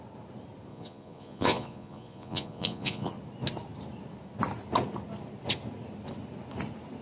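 A tennis rally on a hard court: sharp pops of a racket striking the ball and of the ball bouncing, the two loudest about one and a half seconds in and about four and a half seconds in, with fainter pops from the far end between them.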